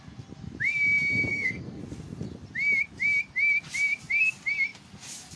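A person whistling to a flock of flying pigeons. A warbling whistle ends, a long held whistle follows, then six short rising whistles come in quick succession, over a low background rumble.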